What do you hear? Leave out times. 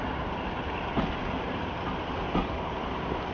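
The twin Maybach MD650 diesel engines of Class 42 'Warship' locomotive D821 'Greyhound' running steadily, with scattered sharp clicks from the train.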